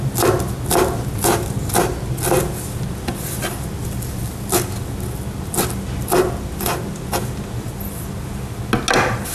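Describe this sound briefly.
Chef's knife chopping water spinach leaves on a wooden cutting board: irregular sharp knocks of the blade hitting the board.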